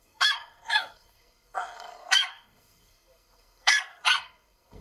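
A dog barking in short, sharp single barks, about six of them, some coming in quick pairs, with quiet gaps between.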